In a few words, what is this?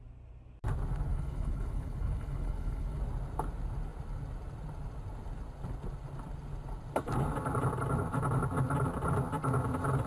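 car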